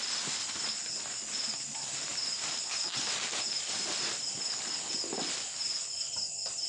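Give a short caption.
Plastic bubble wrap rustling and crackling as it is pulled off a cardboard box, with a few sharper snaps. Crickets chirp steadily underneath.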